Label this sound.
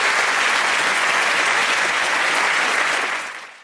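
audience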